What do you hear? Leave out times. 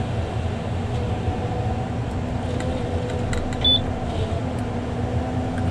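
John Deere 1170G harvester heard from inside its cab, its diesel engine and hydraulics running steadily while the harvester head works a felled spruce, with scattered knocks. Five short high beeps from the machine's on-board computer sound over the drone.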